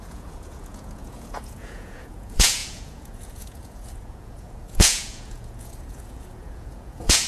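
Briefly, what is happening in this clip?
Maxem P1004L 'Big Snaper' impact firecrackers going off on the asphalt, each a single sharp, very loud crack set off by the impact.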